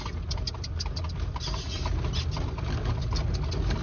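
Horse-drawn buggy rolling along a paved road, heard from inside the cab: a steady low rumble from the wheels, with rapid clicking and rattling from the buggy and the trotting horse's hooves.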